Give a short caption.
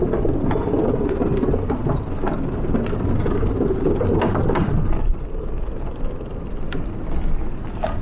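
Bicycle rolling over a wooden plank boardwalk.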